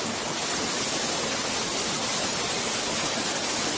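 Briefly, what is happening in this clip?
Steady, unbroken rush of a tall waterfall pouring into its pool, an even wash of water noise with no separate splashes or breaks.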